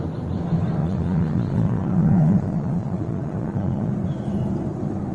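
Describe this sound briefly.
Steady low outdoor rumble.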